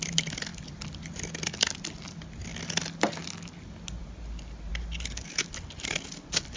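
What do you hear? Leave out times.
Blade shaving thin curls off a bar of dry soap: irregular crisp crackles and scrapes as each slice breaks away.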